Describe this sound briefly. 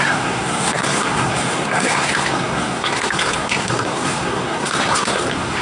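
Hooked trout splashing and thrashing at the surface of a pond as it is brought into a landing net, in short irregular bursts of splashes.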